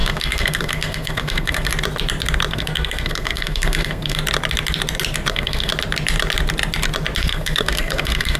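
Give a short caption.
Continuous typing on a KBD67 MKII hot-swap mechanical keyboard fitted with Gateron Ink Black V2 linear switches lubed with Krytox 205g0 and ePBT keycaps: a dense, even stream of key clacks.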